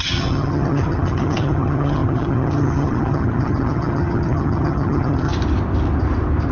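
A steady low rumble, with a few light clicks and knocks as aluminium tent poles are pushed into a plastic frame connector.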